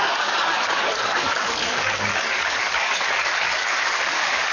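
Studio audience applauding, a dense steady clapping that eases slightly near the end.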